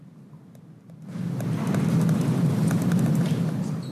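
Rustling, scraping noise close on the microphone, setting in about a second in after a quiet start and running on steadily, as if clothing or a hand is brushing the mic.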